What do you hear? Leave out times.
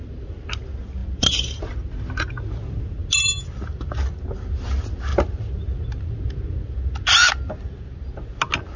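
Metal tools and scooter variator parts clinking and knocking as the pulley is taken apart, with a few brief ringing clinks of steel on steel.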